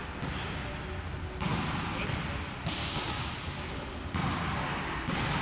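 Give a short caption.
Volleyballs being hit and bouncing on the court floor of a large gym.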